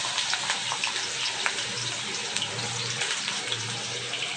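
Eggplant wedges frying in hot oil in a kadai: a steady sizzle with many fine crackles.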